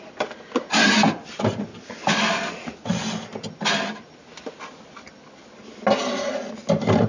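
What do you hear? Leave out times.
Clear plastic food-storage containers being slid, stacked and set down on a wooden cabinet shelf: several short scrapes and light knocks.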